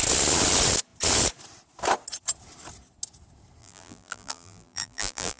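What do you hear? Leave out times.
Hand tools clinking and scraping against engine parts in short separate bursts, with dead silence between them.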